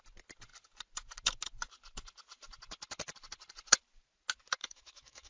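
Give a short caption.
Flat-bladed screwdriver turning the spring-loaded screws of a CPU heatsink: a run of faint, irregular metallic clicks and scrapes.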